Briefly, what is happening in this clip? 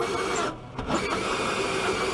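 Cordless Makita drill driving a hole saw into the truck's radiator core support: the motor whines over the grinding of the cut.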